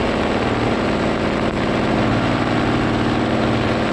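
Ilyushin Il-2's Mikulin V12 aero engine running steadily, an even drone with no change in pitch, with a faint click about a second in.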